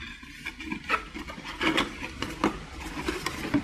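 Hands rummaging in an opened cardboard booster box and lifting out booster packs: rustling with scattered light taps and clicks.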